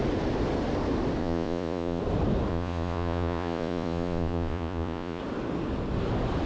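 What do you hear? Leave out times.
Ocean surf breaking and washing up the sand, rising and falling as each wave comes in, with wind buffeting the microphone.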